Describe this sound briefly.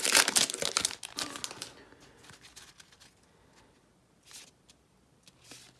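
Plastic wrapper of a retail baseball card pack being torn and crinkled, in two loud spells.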